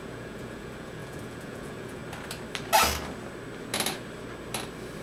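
Steady hum of a Dell Dimension 4550 desktop computer's fans running, with a few short knocks over it. The loudest knock, a low thud about three seconds in, is followed by two smaller ones.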